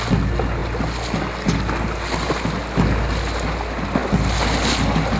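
Horses wading across a shallow river, water splashing around their legs again and again over the steady rush of the current.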